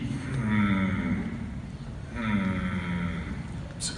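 A performer's voice making two long, slowly falling 'hmmm' sounds, a drawn-out musing while sizing up a disguise.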